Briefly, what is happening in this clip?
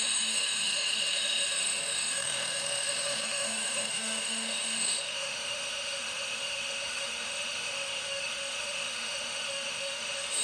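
Home-built tool grinder with a 100 mm, 180-grit diamond cup wheel.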